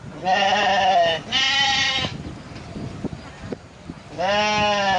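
Goat bleating three times: two wavering bleats close together about half a second in, then a third, longer one about four seconds in.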